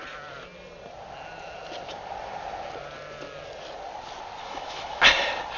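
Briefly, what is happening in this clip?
Wind moaning steadily, rising and falling, with sheep bleating now and then.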